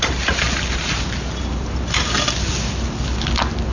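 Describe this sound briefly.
A long-handled tool chopping into dense weeds and vines: irregular sharp chops with the crunch and rustle of cut stems.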